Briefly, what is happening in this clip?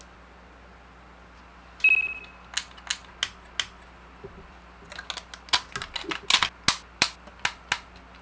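Die-cast and plastic robot-figure parts being handled and fitted together, making a run of sharp clicks and taps.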